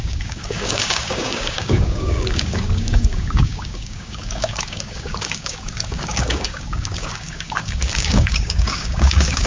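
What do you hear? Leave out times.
Water splashing and lapping around a bass boat as a hooked bass is fought and landed, over a steady low hum.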